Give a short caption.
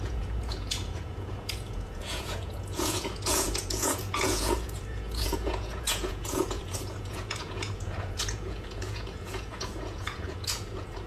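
Close-up eating sounds: wooden chopsticks tapping and scraping against a bowl in a run of scattered, irregular clicks, with chewing of boneless chicken feet in chili sauce.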